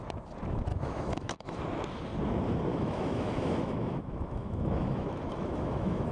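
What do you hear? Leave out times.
Skiing fast down a snow slope: wind buffeting the action-camera microphone and skis scraping over the snow.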